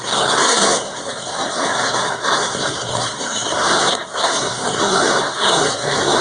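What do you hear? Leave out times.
Soap-soaked sponge squeezed and wrung by gloved hands in a basin of foamy water: wet squishing, sloshing and dripping in repeated surges.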